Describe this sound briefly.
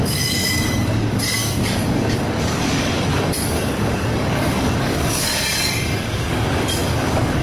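Double-stack intermodal freight cars of a CSX train rolling past: a steady rumble of steel wheels on rail, with high-pitched wheel squeals coming and going several times.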